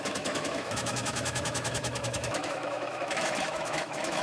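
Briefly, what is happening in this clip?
A few scattered knocks.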